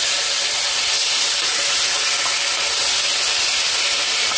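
Seasoned chicken pieces sizzling hard as they hit hot oil and curry powder in a pot, a steady loud hiss, with a wooden spoon stirring them.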